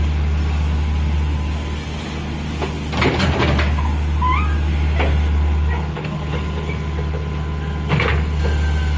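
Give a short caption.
Mini excavator's diesel engine running steadily while it digs mud, getting louder as the hydraulics take load.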